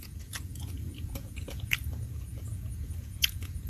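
A person chewing a bite of ripe fig, with small soft clicks scattered all through it over a low, steady rumble.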